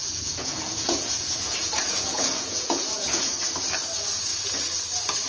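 A spatula stirring and scraping thick semolina halwa around a steel wok as sugar is worked in, with a steady sizzling hiss from the halwa frying in ghee. A couple of sharp knocks from the spatula against the pan.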